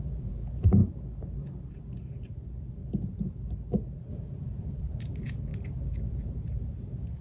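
Stainless steel fidget spinner being handled and spun: a few scattered light metallic clicks and taps, the loudest about half a second in, with long quiet stretches between.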